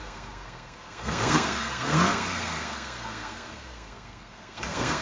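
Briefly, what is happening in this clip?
Porsche 997 Carrera flat-six on its stock factory exhaust, revved in short throttle blips, two pairs of quick rises in revs each falling straight back.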